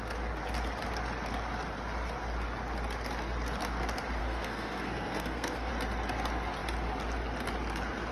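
Toy electric train running on its plastic track: a steady low hum and hiss with scattered light clicks from the wheels and cars, under steady background noise.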